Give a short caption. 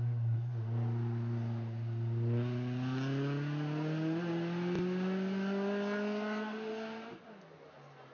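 Renault Clio race car's engine revving hard and easing off as it threads a cone slalom. Its pitch rises and falls in long sweeps.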